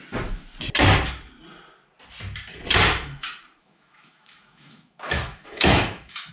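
Several dull knocks and thumps, with a near-silent second or so in the middle, from work in the rafters fitting Provent roof ventilation baffles.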